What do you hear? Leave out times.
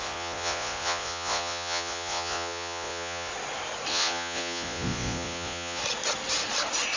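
A kitchen knife cutting the skin off a whole pineapple and cutting out its eyes.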